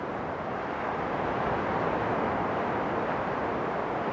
Tintagel, UK - Bossiney beach
Sitting on the beach with a Tascam DR40x. Busy doin' nuffin!